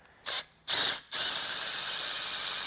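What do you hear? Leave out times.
Cordless Milwaukee Fuel drill boring through the steel frame rail of a car to enlarge a factory hole. Two short trigger bursts come first.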